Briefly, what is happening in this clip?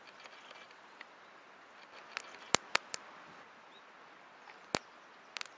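Wood campfire burning under a grill, giving off irregular sharp pops and crackles over a faint steady hiss.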